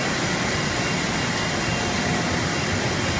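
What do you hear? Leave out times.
Powered roller conveyor running steadily, a constant mechanical noise with a faint high whine, with a few short knocks and clatters as cardboard cartons ride over the rollers.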